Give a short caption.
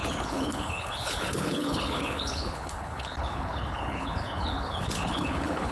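Songbirds chirping faintly in the woods over a low steady wind rumble on the phone's microphone.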